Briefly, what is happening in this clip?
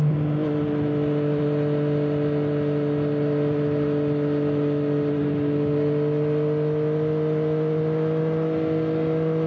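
Triumph Street Triple 765 RS's inline three-cylinder engine through a Scorpion Serket aftermarket exhaust, riding under load.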